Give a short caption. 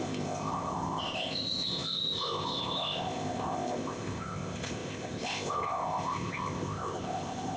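Birds calling: a continuous run of short mid-pitched calls.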